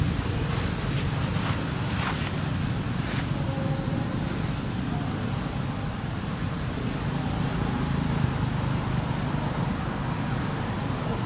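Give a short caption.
Insects droning in the forest, one steady high-pitched tone that never breaks, over a low background rumble with a few faint clicks.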